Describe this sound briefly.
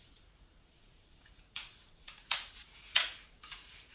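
A few sharp clicks and brief rustles over faint room tone.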